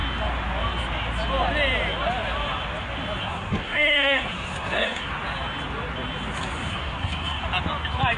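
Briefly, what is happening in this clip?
Players' voices calling and shouting across a football pitch, heard at a distance.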